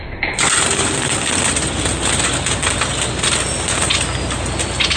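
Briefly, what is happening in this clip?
A bulbul caught in a cage trap, beating its wings against the cage.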